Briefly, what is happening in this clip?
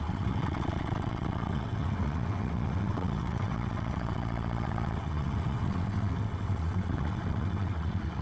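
Motorcycle engine running steadily, with a continuous low rumble that dips briefly now and then.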